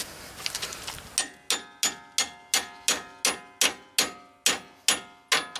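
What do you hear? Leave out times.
A hammer striking the steel parts of a pickup's front suspension, knocking a part sideways to line it up. A few scattered knocks come first.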